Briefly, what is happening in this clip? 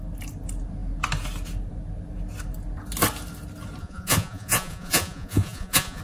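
Kitchen knife chopping fresh herbs on a wooden cutting board.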